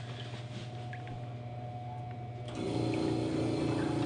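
Small electric air compressor running under an egg-washing sink, a steady motor hum as it blows air bubbling through the wash water. The hum grows louder about three seconds in.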